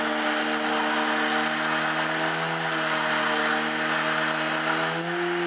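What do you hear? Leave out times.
Honda CBR1000RR's inline-four engine held at high revs in a burnout, spinning the rear tyre in place.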